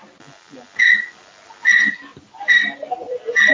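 Four faint, short, high chirps, evenly spaced a little under a second apart, heard over a video call.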